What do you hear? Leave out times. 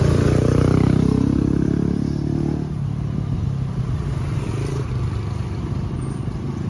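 Motorcycle engine and road noise heard from the rider's seat, the engine revving up and easing off as it rides in traffic.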